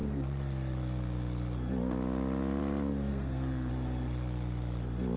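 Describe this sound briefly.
BMW R1250GS's 1254 cc boxer-twin engine under way.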